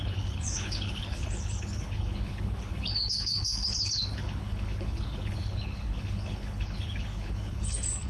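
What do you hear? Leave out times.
Garden songbirds singing in short spells of quick, high chirps.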